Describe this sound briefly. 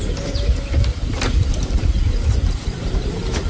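Birds chirping over rural outdoor ambience, with scattered sharp clicks and knocks.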